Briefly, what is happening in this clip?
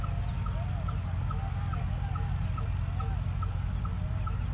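Birds calling.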